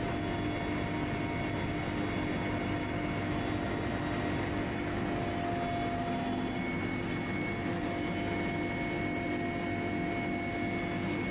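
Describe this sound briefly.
Helicopter engines and rotor heard from inside the cabin: a loud, steady drone with a few constant whining tones over it.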